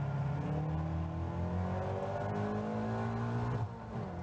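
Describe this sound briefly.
Caterham Seven race car's four-cylinder engine at full throttle, heard from the cockpit, its pitch rising steadily as it accelerates out of a corner.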